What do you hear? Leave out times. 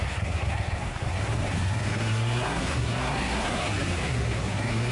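Kymco AK550 maxi-scooter's parallel-twin engine running through an aftermarket MIVV Speed Edge exhaust, revved repeatedly on the stand so the pitch rises and falls in blips.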